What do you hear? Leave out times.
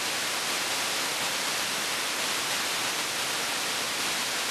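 Steady, even rush of a waterfall about 100 m tall falling down a rock face into its pool.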